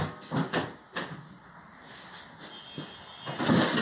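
A few short knocks and scuffs, several in the first second and a louder one near the end.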